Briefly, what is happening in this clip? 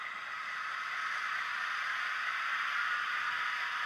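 Diesel locomotive engine sound from an HO-scale model's LokSound v4 DCC sound decoder, played through the model's small speaker and running steadily.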